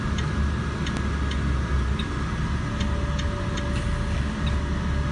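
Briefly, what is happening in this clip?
Car driving along a dirt road: a steady low rumble of engine and tyres, with scattered light clicks and rattles.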